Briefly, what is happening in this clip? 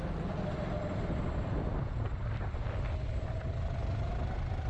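Go-kart engine running hard on track, its pitch rising and falling again and again as the kart accelerates and slows, over a heavy low rumble.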